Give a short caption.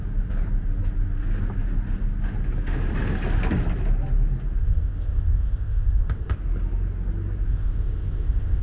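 City street traffic: a steady low engine rumble.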